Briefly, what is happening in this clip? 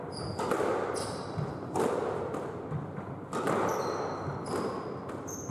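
A squash rally in a 2-on-1 boasting drill.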